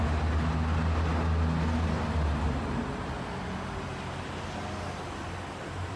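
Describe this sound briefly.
Street traffic: engines of vehicles driving past swell and fade with a low, slightly gliding hum.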